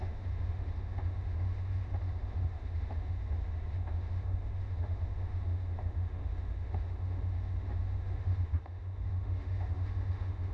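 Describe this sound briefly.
A car driving on a rain-soaked highway, heard from inside the cabin: a steady deep rumble of engine and tyres on the wet road, with the hiss of heavy rain.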